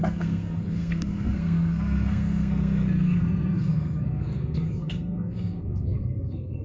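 A motor vehicle engine running with a steady low hum, beginning to fade near the end, with a few faint clicks.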